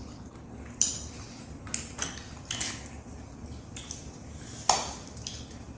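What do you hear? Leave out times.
Scattered light clicks and taps of wooden chopsticks against small plastic sauce cups while eating.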